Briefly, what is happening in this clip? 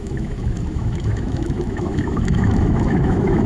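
Muffled underwater sound from a camera in a waterproof housing.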